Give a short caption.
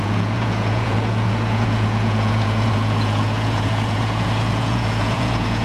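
Volvo EC15B mini excavator's diesel engine running at a steady speed while the machine turns round on the spot.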